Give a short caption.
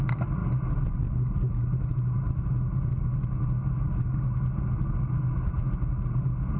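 Steady wind rush over a handlebar-mounted action camera's microphone, mixed with tyre and road noise from a road bike riding at about 22 mph.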